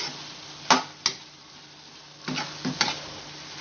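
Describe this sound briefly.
Strips of pork and liver sizzling in a frying pan while a metal spoon stirs them, its strokes knocking against the pan as sharp clicks.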